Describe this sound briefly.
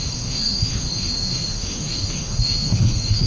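Steady insect chorus of the kind crickets make: a fast, evenly pulsing high trill.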